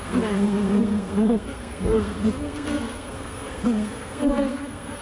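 Honeybees buzzing around an opened hive, several flying close past the microphone one after another, so the buzz keeps swelling and bending up and down in pitch.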